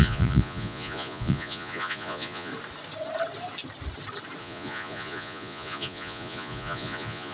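Rain falling: a steady soft hiss with scattered small ticks of drops. A short low bump of the phone being handled right at the start is the loudest part.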